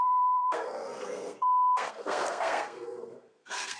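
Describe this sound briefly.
A West Highland white terrier barking and grumbling in a run of irregular bursts. Four short, steady bleeps cut in between them, blanking out the barks like a censor bleep.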